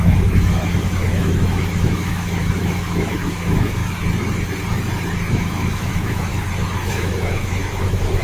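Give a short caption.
Steady low hum over an even hiss: background room noise picked up by a microphone, with no one speaking.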